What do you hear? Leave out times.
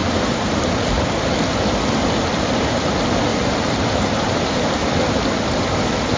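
Fast mountain river rushing over rocks and rapids: a loud, steady wash of white water.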